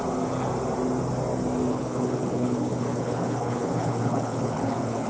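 JR West commuter electric train running slowly into a station: a steady mechanical hum with a low drone under it and a constant rushing noise.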